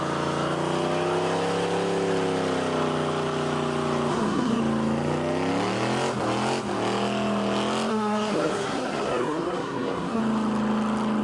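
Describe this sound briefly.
American V8 muscle car engines revving hard during burnouts, in back-to-back clips. The first engine rises and falls in pitch.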